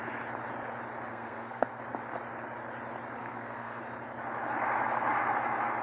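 Steady surface hiss and hum of a 1929 Vitaphone sound-on-disc record, with a few sharp clicks about one and a half seconds in; the hiss grows louder about three-quarters of the way through.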